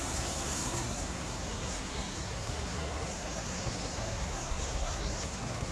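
Steady outdoor background noise with a low rumble of light wind on the microphone, and a few faint high chirps about five seconds in.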